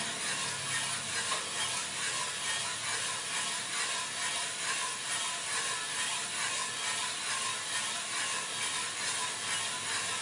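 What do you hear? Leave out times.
Small drum coffee roaster running, with coffee beans tumbling in the rotating drum as a dense, steady rattle and hiss. This is early in the roast: the beans are still green, before first crack.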